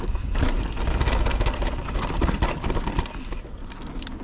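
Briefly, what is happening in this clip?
Canyon Torque full-suspension mountain bike descending a dirt freeride trail: tyres rolling over dirt and stones and the bike clattering and rattling over bumps, with a constant rumble of wind on the camera.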